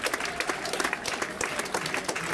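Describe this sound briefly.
Audience applause: many people clapping in a dense, steady patter.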